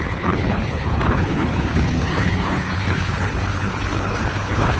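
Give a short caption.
Moving street traffic heard from a vehicle in motion: heavy wind buffeting on the microphone and engine noise, with engine notes rising in pitch several times as vehicles accelerate.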